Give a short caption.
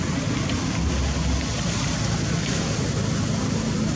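Steady outdoor background noise with a fluctuating low rumble and a few faint clicks.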